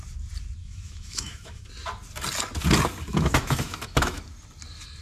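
A cluster of sharp metal clunks and knocks, the loudest about halfway through and a last one a second later, as the parts of a tractor loader's hydraulic cylinder are worked by hand while it is reassembled.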